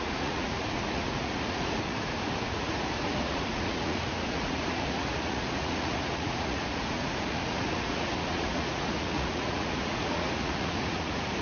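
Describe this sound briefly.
Loud, steady rush of a waterfall, with whitewater pouring over rock ledges.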